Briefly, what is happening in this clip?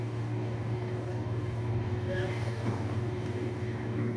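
Steady low engine drone of a nearby boat.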